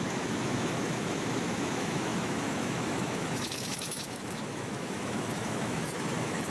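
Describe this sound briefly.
A fast-flowing mountain creek rushing in a steady, even noise.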